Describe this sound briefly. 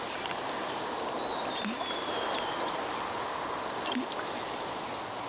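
Outdoor nature ambience: a steady noisy hiss with short, high bird chirps scattered through it and a few sharp ticks.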